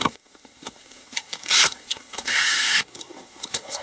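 Small clicks and handling noises from wiring a wall receptacle with hand tools and copper wire. There is one sharp clack a little under two seconds in, and a brief rush of noise lasting about half a second just after it.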